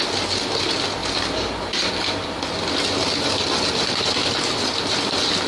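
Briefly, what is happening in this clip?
Steel wire whisk beating thick shrikhand (strained yogurt and sugar) in a plastic bowl: a continuous rapid patter of wires slapping through the mixture and ticking against the bowl, with a few louder clicks.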